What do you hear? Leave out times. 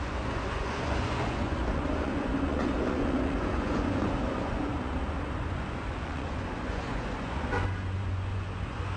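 Steady road and tyre noise of a car driving on a snowy highway, heard from inside the cabin, with a low engine hum underneath.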